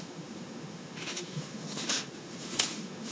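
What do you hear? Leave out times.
Small plastic LEGO pieces clicking and clattering as hands pick through a pile of loose bricks on a wooden table and press pieces onto the build.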